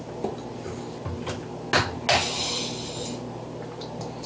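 Handling of a plastic cooking-oil bottle over a stainless steel pot: two sharp clicks about a third of a second apart, the second followed by a brief hiss, over a faint low hum.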